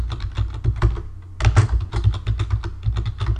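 Typing on a computer keyboard: a run of quick keystrokes with a brief pause about a second in, over a steady low hum.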